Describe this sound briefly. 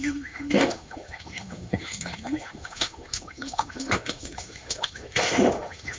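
Ducklings dabbling in shallow muddy water: faint small clicks and splashes from their bills, with soft low calls and two louder splashy bursts.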